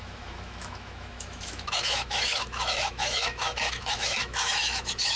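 Marinade being stirred in a small stainless steel saucepan, the utensil scraping quickly and repeatedly round the pot, starting about one and a half seconds in.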